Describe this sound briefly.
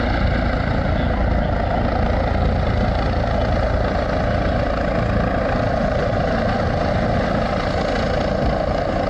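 Medevac helicopter coming in to land, its rotor and turbine running steadily and loudly as it hovers and descends.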